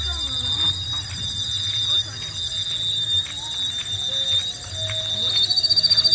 Koforidua, Ghana - Suburban Ghana, Pantoase, 2022. *Binaural
Night-time variations of bioacoustics in suburban Ghana.
Recording format: Binaural.
Date: 06.03.2022.
Time: Between 8 and 9pm.
The Soundscape and site to be analysed to identify specific species. The sound will go into the archives to keep memory of the place as the area keeps expanding rapidly with new building constructions and human activity.
Field recording gear: Soundman OKM II into ZOOM F4.